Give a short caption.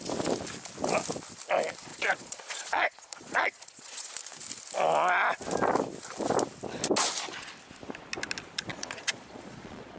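Brush crackling and rustling as the gorse scrub is pushed through, with a dog's calls among it.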